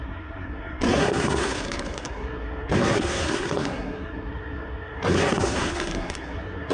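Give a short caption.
500-gram consumer firework cake firing a string of aerial shots.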